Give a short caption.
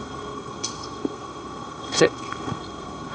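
A golf club striking the ball on an approach shot from the fairway.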